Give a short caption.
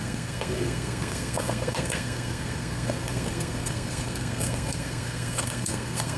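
Scattered small clicks and scratches of fingernails and a pen-like tool picking at the edge of a freshly cut, laminated sticker sheet on a cutting mat, over a faint low steady hum.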